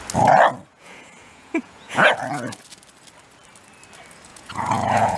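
Shiba Inu barking: three short loud barks spaced a couple of seconds apart, with a small extra yelp between the first two.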